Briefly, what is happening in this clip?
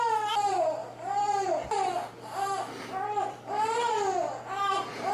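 Young child crying: a run of about eight wails, each rising and falling in pitch, some long and some short.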